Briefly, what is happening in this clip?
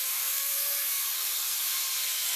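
Electric plunge router cutting a circular groove into particleboard: a high, steady motor whine over the hiss of the cut.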